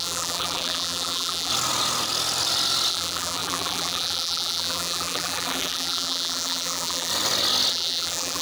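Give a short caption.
Brush cutter with a nylon-line trimmer head running and cutting grass.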